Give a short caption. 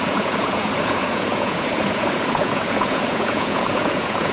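Mountain river flowing: a steady, even rush of water with no breaks.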